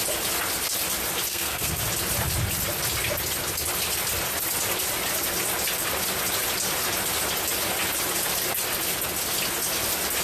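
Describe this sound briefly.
Heavy rain falling steadily on a house rooftop, a dense hiss full of individual drop impacts.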